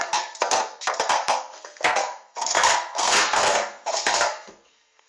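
Plastic sport-stacking cups clattering in a rapid 3-6-3 stack and unstack: a fast run of sharp clacks and slides that stops about four and a half seconds in, followed by a few light taps.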